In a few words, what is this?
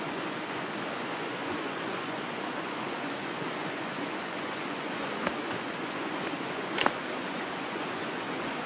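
stream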